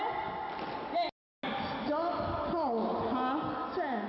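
A woman's voice amplified through a microphone in a large hall, broken by a sudden, complete dropout of about a third of a second a little over a second in.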